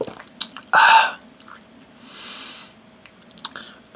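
Mouth sounds of someone tasting a sip of drink: small lip smacks and clicks, a short breathy exhale about a second in, and a softer breath out a little later.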